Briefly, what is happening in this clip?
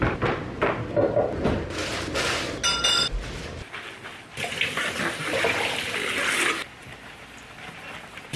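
Washing up in a kitchen: dishes and cutlery clattering.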